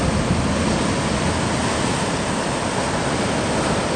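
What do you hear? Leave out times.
Sea surf breaking and washing over rocks: a steady, loud rush of water.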